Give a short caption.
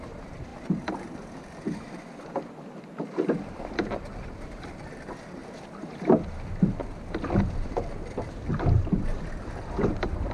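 Small waves lapping and slapping against the hull of a small open boat at rest, with many irregular short knocks.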